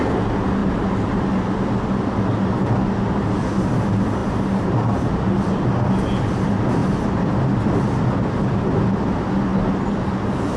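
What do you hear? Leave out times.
Interior running sound of a JR West 321 series electric train (Toshiba IGBT-inverter cars) travelling at a steady speed: a continuous rumble with a steady low hum. A few sharp clicks come from the track now and then.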